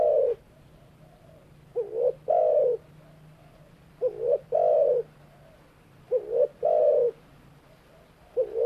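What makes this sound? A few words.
spotted dove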